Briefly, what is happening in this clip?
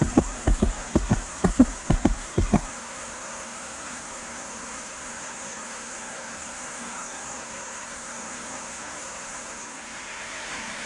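Waterfall rushing steadily.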